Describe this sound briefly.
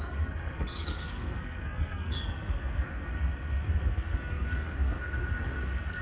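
Small birds chirping and calling in short, high notes scattered through, over a steady low rumble.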